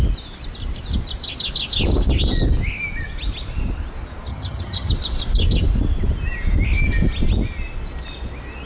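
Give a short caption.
Small songbirds chirping and trilling.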